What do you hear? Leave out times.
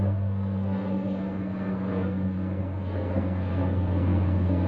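Jet airliner's engines at takeoff thrust.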